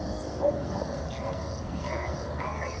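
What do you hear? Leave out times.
A steady high-pitched insect call, with a faint low hum and scattered light rustles under it.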